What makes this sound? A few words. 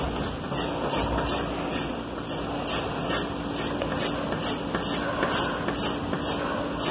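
pencil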